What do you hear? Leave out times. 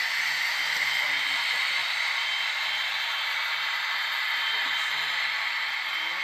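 HO-scale model train, Union Pacific DDA40X diesels hauling a long string of hopper cars, running steadily around a layout helix: a continuous whir of metal wheels on rail and small motors, with indistinct voices in the background.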